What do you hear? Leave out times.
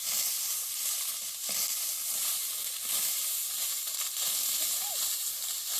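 Hand sickle cutting dry, ripe wheat stalks: a steady crackling rustle of brittle straw.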